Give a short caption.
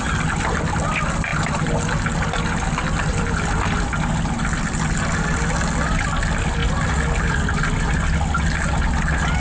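Steady gush of running water.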